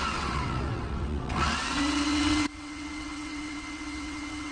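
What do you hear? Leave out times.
Hanabishi cordless vacuum cleaner motor, running on a rebuilt 18-cell battery pack, tested by switching it on and off.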